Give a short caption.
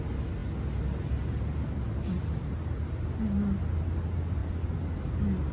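Steady low rumble of road traffic going by.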